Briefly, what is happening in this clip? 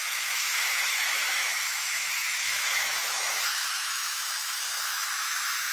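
Handheld sandblasting gun blasting grit at a small rusty model car body: a steady high hiss of compressed air and abrasive that brightens and dulls a little as the nozzle moves, stripping rust and paint down to bare grey.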